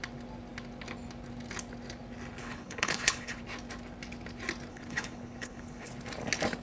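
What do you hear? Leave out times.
Clear plastic packaging crinkling as squishy toys are handled.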